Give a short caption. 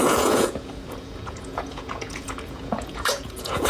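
A person slurping spicy potato-starch noodles in broth.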